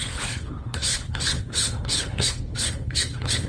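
Threads of a Vivitar 0.43x wide-angle converter lens being screwed by hand, its macro element twisting against the main barrel: a light, even rasping of short strokes, about four or five a second.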